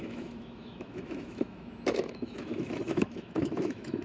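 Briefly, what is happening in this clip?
Rummaging: irregular sharp knocks and clatter with rustling in between, as more clips are dug out.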